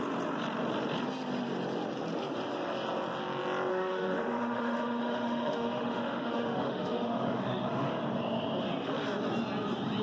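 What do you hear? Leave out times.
NASCAR Cup Series stock cars' V8 engines running as the field circles the track below, a loud steady sound from the grandstand.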